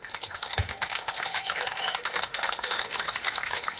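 Crowd applauding, many hands clapping in a dense patter, with voices in the background. A low thump about a second in.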